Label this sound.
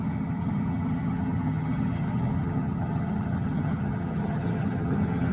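forwarder engine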